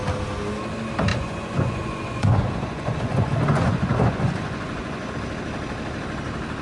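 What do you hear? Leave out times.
Autocar rear-loader garbage truck with a Heil body running at the curb while a recycling cart is emptied into the rear hopper.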